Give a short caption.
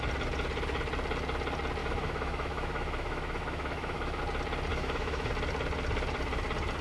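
2006 New Holland tractor's diesel engine idling steadily.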